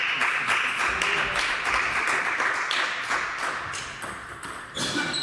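Table tennis ball bouncing with light pings between points, with a clear ringing ping about four and a half seconds in. Under it runs a rushing noise that fades slowly.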